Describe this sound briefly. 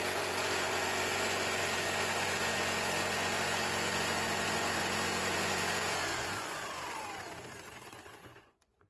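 Corded electric jigsaw cutting a thin fibreboard sheet: a steady motor whine with the blade's buzz.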